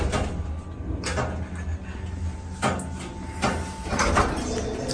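Vintage Westinghouse elevator car riding with its door shut: a steady low hum inside the car, with a few light clicks and a faint brief whine about three seconds in.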